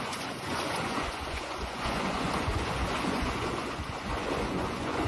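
Wind buffeting the microphone outdoors: a steady rushing noise with uneven low gusts.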